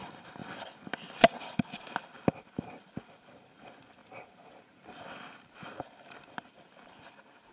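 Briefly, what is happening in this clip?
A baitcasting reel being handled and cranked on a fishing retrieve: scattered sharp clicks and rattles.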